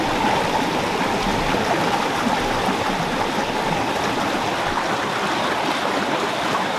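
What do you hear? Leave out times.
Shallow rocky stream rushing and splashing over stones, a steady noise of fast-flowing water.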